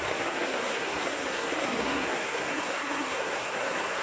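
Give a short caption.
Flood coolant spraying inside the enclosure of a Makino A-55 CNC horizontal machining center while the spindle runs a cutting tool: a steady rushing hiss like running water, heard through the machine's closed window.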